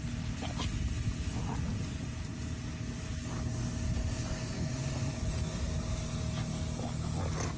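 Two dogs, a husky and a black dog, play-fighting, with a few short growls. Under them runs a steady low rumble with a constant hum.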